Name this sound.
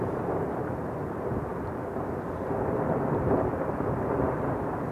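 avalanche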